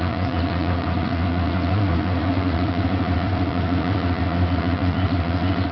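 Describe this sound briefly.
Ford F-150 idling through a Flowmaster 40 muffler and 2.5-inch pipe with a stainless steel tip, stock headers and only the first catalytic converter left. A steady, deep exhaust note that settles in just after the engine starts.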